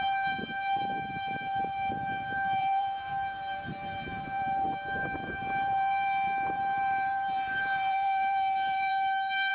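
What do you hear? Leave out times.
Federal Signal 2001 tornado siren sounding a loud, steady, ear-piercing single tone during its weekly test.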